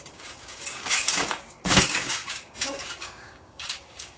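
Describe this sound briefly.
Trampoline bouncing.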